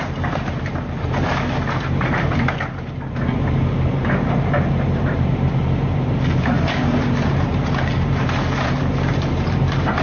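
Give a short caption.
Volvo EC160B excavator crushing and tearing through a house's wooden framing and roof: continual cracking, splintering and crunching of wood and debris over its diesel engine running steadily underneath.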